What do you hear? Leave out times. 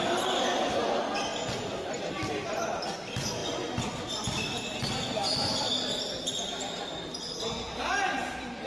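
A basketball bouncing and dribbling on an indoor court during play, with short high shoe squeaks and players' voices in a large, echoing hall.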